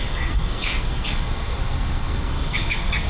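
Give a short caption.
Small songbirds singing in bursts of chirps, warbled phrases and rapid trills.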